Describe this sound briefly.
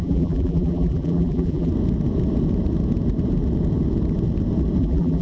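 Cabin noise of a Boeing 737-800 during takeoff and initial climb: a steady, loud, low roar of its CFM56-7B turbofan engines heard from a window seat.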